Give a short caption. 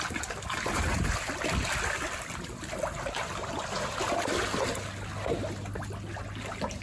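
Water splashing and churning as a dense mass of fish feeds at the surface on scraps tipped into the water.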